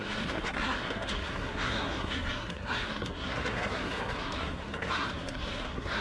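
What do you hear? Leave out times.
Wind buffeting the microphone, with road noise from a bicycle on the move and a few faint rattles.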